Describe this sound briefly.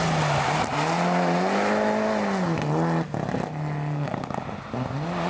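Mitsubishi Lancer Evolution rally car's turbocharged four-cylinder engine revving hard as the car slides through turns on a wet, slushy surface, the engine note climbing and falling again and again with the throttle. Underneath is a steady hiss of tyres and spray.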